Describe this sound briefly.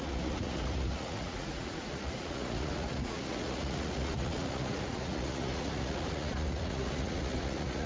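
Steady rushing noise of a flowing river, with uneven low rumbles of wind buffeting the microphone.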